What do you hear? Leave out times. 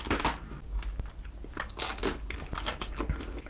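Close-miked crunching of chocolate-coated Snickers ice cream bars being bitten and chewed.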